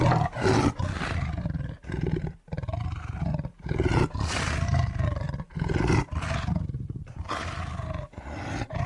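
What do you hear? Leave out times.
Tiger roaring over and over: a run of deep, rough roars with short breaks between them.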